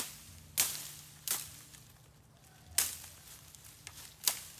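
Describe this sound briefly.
Machete chopping at a bamboo cane, trimming it.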